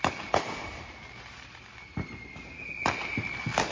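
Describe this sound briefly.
Aerial fireworks going off.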